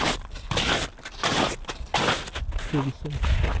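Boots crunching on the crusty surface of thawing lake ice, in several uneven steps. There is a low rumble near the end.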